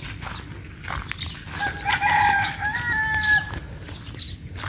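A rooster crows once, a single call of nearly two seconds about two seconds in, over scattered faint clicks and rustles.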